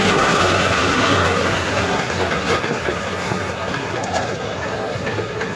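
Street traffic noise with a motor vehicle engine running steadily for about the first two seconds, then dropping away, leaving a general din with scattered small clicks.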